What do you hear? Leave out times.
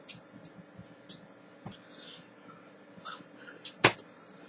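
Sounds of a person signing at a webcam: short breathy puffs and mouth noises, with hands clapping and slapping together.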